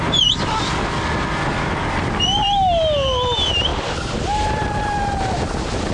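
Speedboat running fast over open water, with heavy wind buffeting on the microphone and water spray hissing along the hull. A few brief pitched sounds rise over the noise, one sliding down in pitch about two and a half seconds in.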